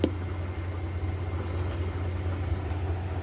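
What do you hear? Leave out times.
A steady low hum throughout.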